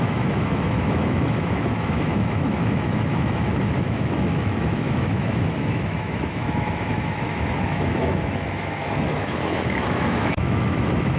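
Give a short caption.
Honda CG 125's single-cylinder four-stroke engine running steadily at cruising speed, mixed with wind buffeting a helmet-mounted microphone.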